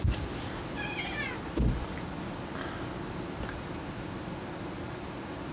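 A domestic cat gives one short meow that falls in pitch, about half a second in. There are two dull thumps, one just before the meow and a louder one just after it.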